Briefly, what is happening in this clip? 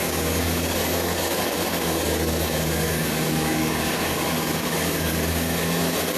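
Early-1970s Hoover U4007 upright vacuum cleaner running steadily as it is pushed back and forth over carpet. Its motor is powered by a battery backup unplugged from the wall, and it keeps running on battery power. It makes a steady low hum with a rushing hiss, rising and falling slightly in level as it moves.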